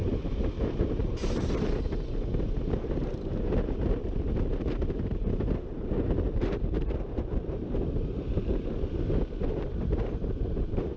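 Steady wind rush buffeting the microphone of a Honda ADV 150 scooter riding at road speed, with road and engine noise underneath. A brief hiss comes about one and a half seconds in.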